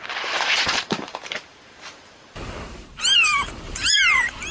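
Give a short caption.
Several young kittens crying.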